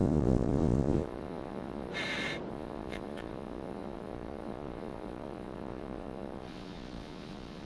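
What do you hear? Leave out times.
Outdoor ambient noise.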